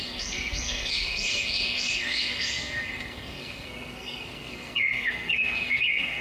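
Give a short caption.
Caged lovebirds chirping and chattering in shrill, high calls.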